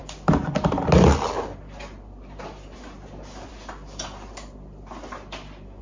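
Plastic supplement tubs knocked down onto a kitchen countertop, loudest about half a second in, followed by faint scattered clicks and rustling as items are handled and taken out of a bag.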